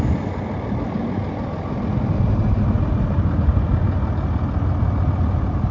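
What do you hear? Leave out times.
1973 Mack T-600 grain truck's Mack diesel engine idling steadily.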